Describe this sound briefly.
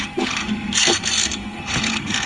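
Hobby RC servos driving R2-D2's 3D-printed utility arms, whirring in several short, irregular bursts as they move the arm in jerks under a basic servo tester.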